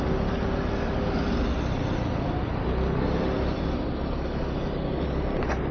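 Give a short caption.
Steady rumble of wind on a helmet-mounted microphone, with a scooter's engine running underneath while riding at road speed.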